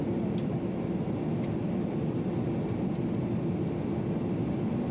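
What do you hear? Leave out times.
Steady cabin noise inside an Airbus A330-300 airliner in flight: a loud, even rumble of engines and airflow.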